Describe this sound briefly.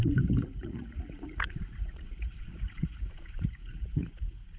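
Water sloshing and gurgling around an underwater camera as a freediver swims with a speargun.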